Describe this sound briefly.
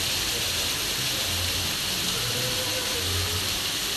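Fountains spraying into a canal, a steady rushing of water with an uneven low rumble underneath.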